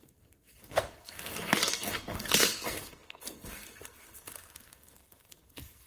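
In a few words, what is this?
slime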